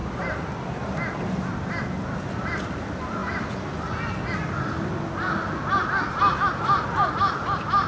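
Crows cawing: a few scattered caws, then from about halfway through a fast run of loud, repeated caws, roughly three a second.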